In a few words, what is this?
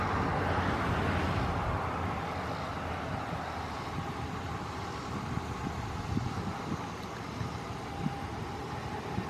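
vehicle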